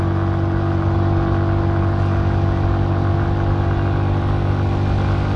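Motorcycle engine running at a steady pitch while cruising. The sound breaks off for an instant near the end.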